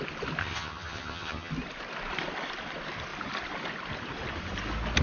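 Small waves lapping against a boat hull under a steady hiss, with a few faint clicks; a low rumble builds near the end.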